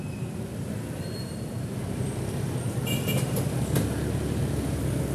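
City street traffic heard from a moving vehicle: a steady low rumble that grows louder as a jeepney passes close by. A brief high squeal comes about two and a half seconds in.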